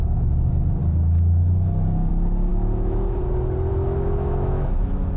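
Toyota GR Yaris's turbocharged 1.6-litre three-cylinder engine under hard acceleration, heard from inside the cabin. The revs climb steadily, then drop suddenly with an upshift about four and a half seconds in, and the engine pulls on.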